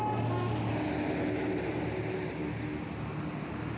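Steady street traffic noise with a low motor-vehicle engine hum, strongest in the first second. A steady high tone carried over from before stops just after the start.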